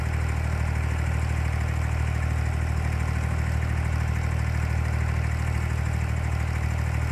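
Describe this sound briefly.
Boat engine running at a steady speed, heard from on board as an even, deep drone that doesn't change.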